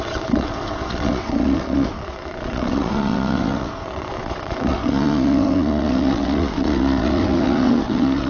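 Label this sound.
dirt bike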